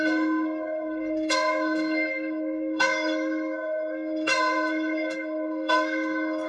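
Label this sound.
church bell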